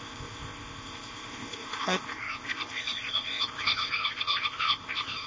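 Caspian tern calling: a rapid run of short, high, downslurred notes, about five or six a second, starting about one and a half seconds in and stopping about four and a half seconds in.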